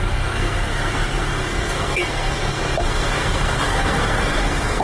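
Honda Fan 160 motorcycle's single-cylinder engine running steadily on the move, with wind and road noise on a helmet-mounted microphone.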